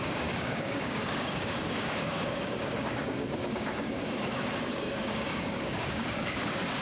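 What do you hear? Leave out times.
Double-stack intermodal freight train's well cars rolling past: a steady rumble with the clickety-clack of steel wheels over the rail joints, and a thin steady high tone riding over it.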